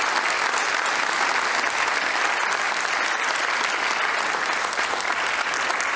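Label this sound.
applause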